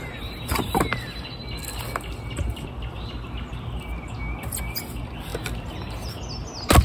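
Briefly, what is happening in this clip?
Wood-splitting blows on knotty red maple rounds: about ten sharp strikes spaced irregularly, some in quick clusters where the wood cracks apart.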